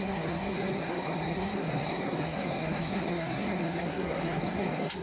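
Steady jet-engine noise inside the cabin of an Airbus A319 airliner rolling on the ground, a low hum with a high whine over it. A brief click about five seconds in.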